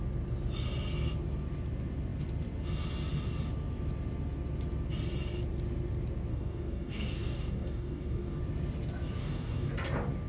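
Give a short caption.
Breathing through a self-contained breathing apparatus mask.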